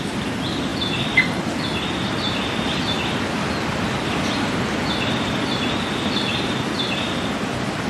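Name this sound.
bird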